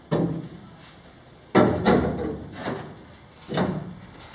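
Steel roll-cage tube knocking and thudding against the cage as it is fitted into place in a stripped car body: four separate knocks, each dying away over a moment.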